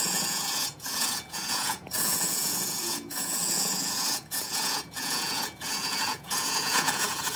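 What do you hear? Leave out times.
Wood lathe: a turning tool cutting into spinning wood, making a steady hissing scrape.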